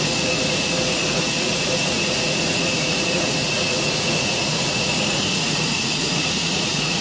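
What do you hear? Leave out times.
Band sawmill cutting through a walnut log: the blade and motor run at a steady high whine over a loud, even hiss of cutting.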